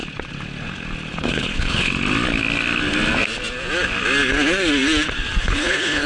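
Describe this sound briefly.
Dirt bike engine revving up and dropping off again and again as it is raced, its pitch climbing and falling with each throttle opening and shift, with a few sharp knocks among it.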